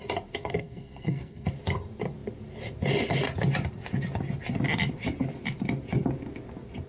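Lid of a Thermos stainless-steel food jar being screwed on by hand: repeated small clicks and rubbing scrapes as the threads turn.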